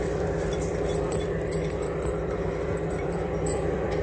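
A few faint clinks of a small steel bowl against a steel mixing bowl as chopped coriander is tipped into batter, over a steady low hum.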